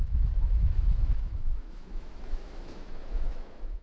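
Strong wind buffeting the camera's microphone on an open ship's deck: a loud, uneven low rumble that cuts off suddenly at the end.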